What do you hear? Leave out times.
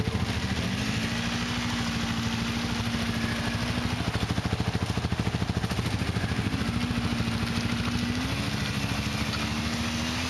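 Quad bike (ATV) engines revving under load in deep mud.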